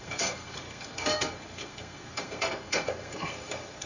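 Screwdriver tip clicking against the metal mounting bracket and screws of a tower CPU cooler: a string of irregular sharp clicks, some in quick pairs and clusters.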